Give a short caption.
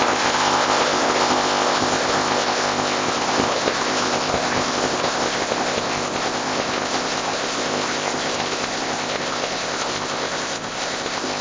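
Heavy rain falling steadily on a wet surface, a dense, even hiss of countless drops with no let-up.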